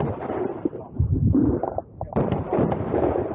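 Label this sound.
shotgun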